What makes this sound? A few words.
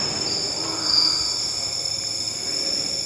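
background noise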